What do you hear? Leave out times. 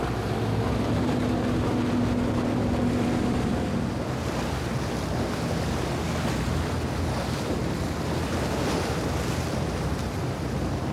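Center-console boats running under power through choppy water.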